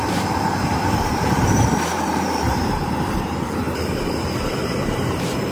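Dry leftover roti being rubbed by hand across a perforated metal grater, a steady scraping as it crumbles.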